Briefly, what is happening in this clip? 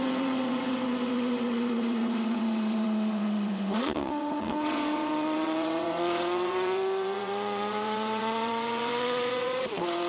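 McLaren 720S twin-turbo V8 with a non-valved titanium double X-pipe exhaust and free-flow downpipes, heard from a camera on the bumper while driving.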